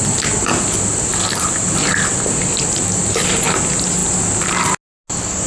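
A metal spoon stirring thick curd with chopped shallots in a stainless steel bowl: soft wet squelching with several light clinks of the spoon against the bowl, over a steady background hum. The sound cuts out briefly near the end.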